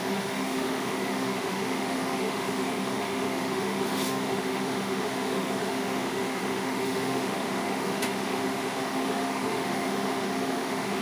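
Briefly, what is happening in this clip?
Lampworking torch burning with a steady hiss, over a steady low mechanical hum.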